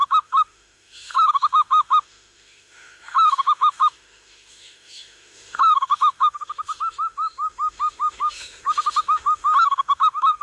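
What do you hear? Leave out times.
Zebra dove (perkutut) cooing.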